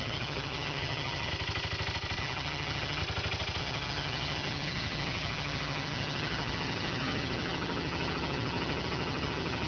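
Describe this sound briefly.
Fuel-injected single-cylinder Rotax engine of a BMW F650GS Dakar idling steadily through a Sebring aftermarket exhaust.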